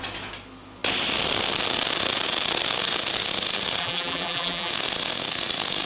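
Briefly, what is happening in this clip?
Decapower SYNMIG-200 multi-process welder's arc crackling steadily, broken by a few sharp clicks.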